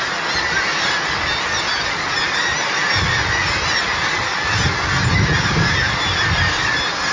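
Dense, continuous clamour of many seabirds calling at once at a breeding colony, with a low rumble underneath from about three seconds in.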